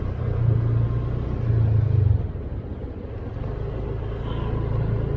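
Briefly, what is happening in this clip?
Honda Click 125i scooter's single-cylinder engine running at low riding speed, with road noise.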